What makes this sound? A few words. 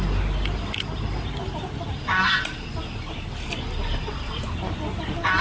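chicken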